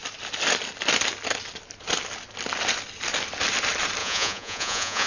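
Packing paper crinkling and rustling as hands unwrap it from a plant, a dense, uneven run of crackles.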